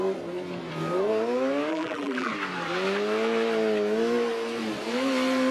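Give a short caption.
Formula SAE race car's four-cylinder Honda CBR600 motorcycle engine revving, its pitch climbing and dropping several times as the car drifts, with tyres skidding on the pavement.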